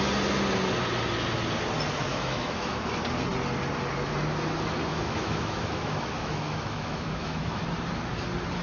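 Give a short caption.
Road traffic: cars and other motor vehicles passing on a busy multi-lane road, a steady mix of engines and tyre noise.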